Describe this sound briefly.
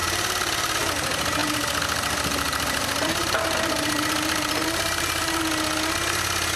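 Kohler Command 25 hp V-twin engine running the backhoe's hydraulic pump, its pitch sagging and recovering again and again as the boom and bucket are worked under load. A few sharp knocks come through now and then.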